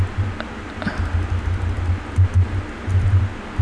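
Typing on a computer keyboard: soft, irregular keystrokes as code is entered.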